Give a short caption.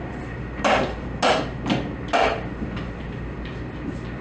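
Chess pieces being set down hard on a wooden board and a chess clock being hit during a fast blitz game.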